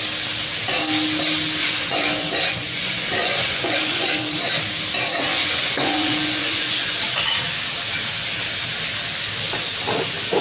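Metal spatula scraping and stirring pork and onion in a hot wok over a steady frying sizzle, in irregular strokes with one sharp clack about five and a half seconds in. The stirring stops about seven and a half seconds in, leaving only the sizzle.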